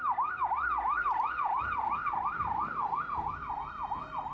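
Ambulance siren in a fast yelp, sweeping up and down about three times a second, as the ambulance van passes close by, with a low engine and road rumble underneath.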